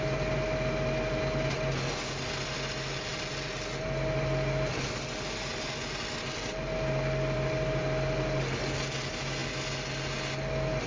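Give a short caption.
Engine-driven welding machines running under load with a steady hum, under the hissing crackle of stick-welding arcs on a 12-inch pipe branch joint.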